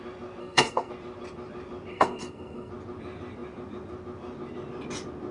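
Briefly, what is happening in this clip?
A spoon clinking and knocking against a plate and bowl several times.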